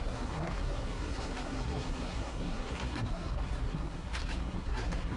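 Steady low rumble of background noise inside an Airbus A380 cabin, with several light clicks scattered through it.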